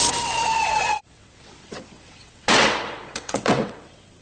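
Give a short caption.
A car plunging into water.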